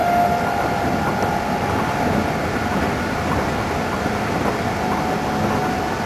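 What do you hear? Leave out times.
Keikyu 600 series electric train running, heard from inside the front of the passenger car.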